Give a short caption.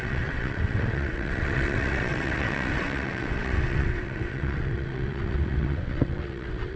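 Strong wind buffeting the camera microphone, a fluctuating low rumble over the steady hiss of waves and surf.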